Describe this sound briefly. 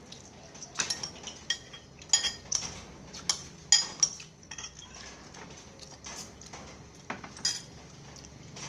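Metal spoons clinking and scraping against china bowls and plates as food is spooned out, in short irregular clinks scattered throughout.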